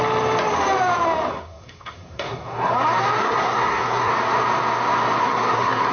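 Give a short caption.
Milling machine spindle motor running a tap to cut the 14 mm spark plug thread in a shovelhead cylinder head.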